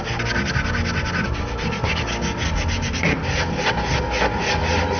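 Climbing brush scrubbing chalk off a bouldering hold: quick, repeated rubbing strokes.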